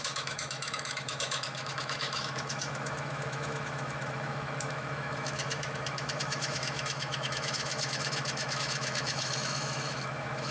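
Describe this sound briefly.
A wood lathe motor runs steadily while a hand tool is held against the rim of the spinning headstock pulley, scraping it, to smooth the pulley's JB Weld repair.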